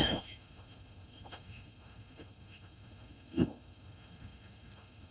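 Steady, high-pitched chorus of insects buzzing without a break.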